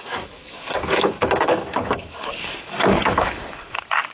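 Irregular scraping and knocking as a fibreglass front spoiler is worked into place against a car's front bumper. The loudest knock comes about three seconds in, with a few sharp clicks near the end.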